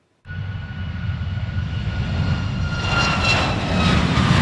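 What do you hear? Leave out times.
Jet engines of a Boeing 737 MAX climbing out after takeoff.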